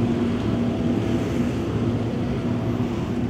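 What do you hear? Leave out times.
Steady low drone of combine harvesters working in the distance, a few held engine tones over a light rushing haze.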